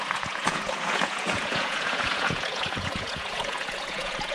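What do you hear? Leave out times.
Small mountain river running steadily.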